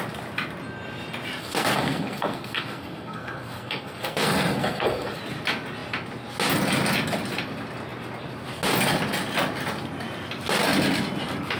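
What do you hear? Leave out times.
Boxing gloves punching a hanging heavy bag.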